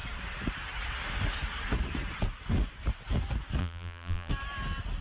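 Wind buffeting a phone's microphone: a loud, gusty rumbling rush. A short steady tone sounds about four seconds in.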